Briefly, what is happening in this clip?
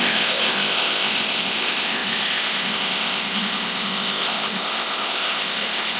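The large circular saw of a steam-driven sawmill cutting lengthwise through a log on the carriage.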